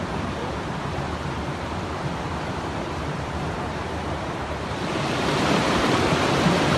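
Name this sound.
stream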